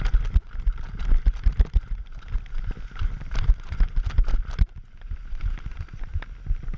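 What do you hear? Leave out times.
Scott Gambler 720 downhill mountain bike rattling and clattering over a rough dirt and rock trail at speed, with a constant low rumble from the tyres and from wind on the microphone.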